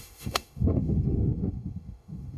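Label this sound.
golf swing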